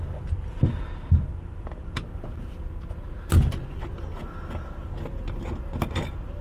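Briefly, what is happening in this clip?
Irregular small clicks and knocks of a screwdriver and loose metal parts against a cheap Chinese carburetor as its screws are worked out and the float bowl is taken off.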